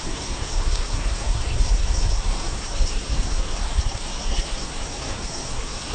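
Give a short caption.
An insect trilling steadily in fast, even, high-pitched pulses, with faint scattered chirps and a low rumble that swells and fades.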